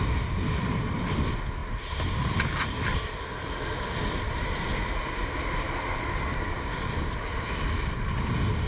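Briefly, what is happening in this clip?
Wind rushing over the microphone of a skydiver's camera while descending under an open parachute canopy. The rush is steady.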